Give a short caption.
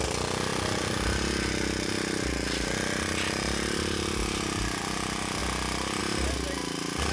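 Small engine of a homemade mini cargo cart running steadily as the cart rides along, its pitch rising and falling slightly.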